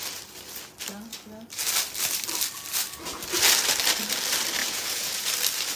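Plastic bags and plastic-wrapped clothing crinkling and rustling as they are handled, starting about two seconds in and going on in irregular bursts.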